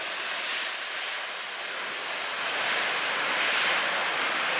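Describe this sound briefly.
Twin turbofan engines of a Boeing 757-300 landing: a steady jet whine on the approach.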